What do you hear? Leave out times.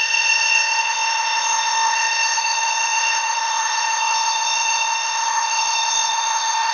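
Fein MultiMaster oscillating multi-tool running at a steady high whine while plunge-cutting straight lines through the model's plastic deck.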